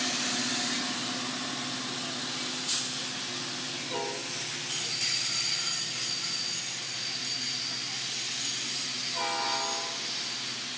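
Metra commuter train rolling past on the rails, a steady running noise, with two short blasts of the locomotive horn about four and nine and a half seconds in, the second the stronger. A sharp click sounds about two and a half seconds in.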